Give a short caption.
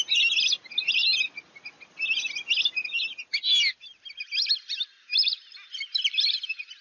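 A flock of fulvous whistling ducks calling, with many short, squeaky whistled calls overlapping almost without a break.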